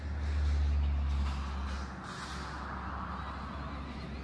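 A truck towing an enclosed trailer passing on the road: a heavy low engine rumble, loudest about a second in, followed by steady road and tyre noise.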